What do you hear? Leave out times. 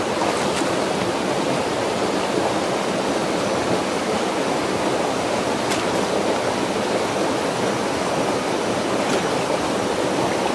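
Rushing water of a rocky stream cascading over boulders, a steady rush.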